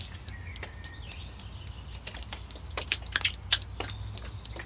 Soviet missile silo Viimsi, water drips
water drips from the roof of a former Soviet bunker in Viimsi near Tallinn
Harjumaa, Estonia, 17 May 2010, 21:04